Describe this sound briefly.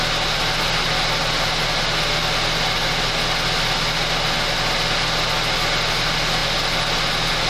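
Steady background hum and hiss, even and unchanging throughout.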